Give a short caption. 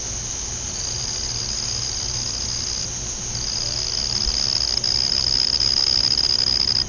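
Singing insects.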